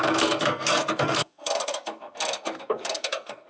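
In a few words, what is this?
ratchet wrench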